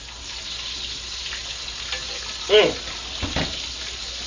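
Breaded chicken pieces sizzling steadily as they fry in hot oil in a large skillet. A short vocal sound about three seconds in is the loudest moment.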